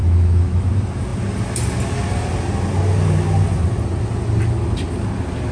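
Low, steady rumble of a motor vehicle, with a sharp click about two seconds in.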